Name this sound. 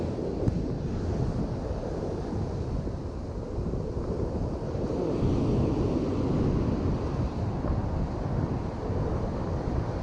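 ocean surf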